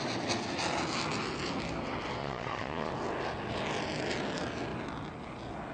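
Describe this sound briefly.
Eurofighter Typhoon fighter jet climbing on full afterburner.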